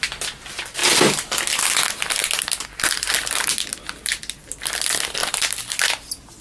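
Small individual sweet packet being crinkled open by hand, in irregular bursts of rustling with a few sharp clicks.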